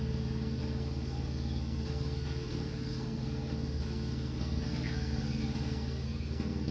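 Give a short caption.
A motor engine running steadily at idle, an even low hum, with a few faint short high chirps over it.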